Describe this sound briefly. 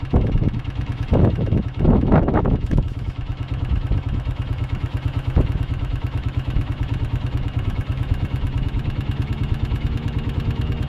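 Quad bike (ATV) engine running steadily under load while being ridden across desert sand.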